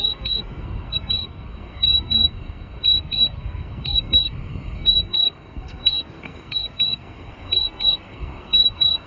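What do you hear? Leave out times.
DJI Mavic Air drone remote controller sounding its warning alarm.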